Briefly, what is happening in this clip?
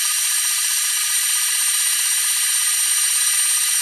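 Flux Beamo 30 W CO2 desktop laser cutter at work engraving and cutting wood, its sound played at fast-forward speed: a steady high whine and hiss with several held tones.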